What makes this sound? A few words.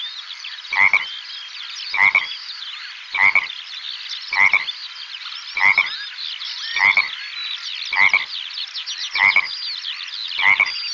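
frog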